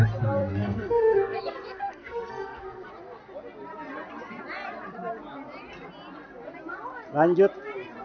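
Chatter: several people talking at once. A man's voice holds one long note in the first second, and a louder voice breaks in near the end.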